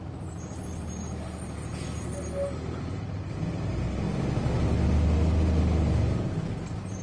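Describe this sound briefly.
Interior sound of a 1999 NovaBus RTS transit bus under way.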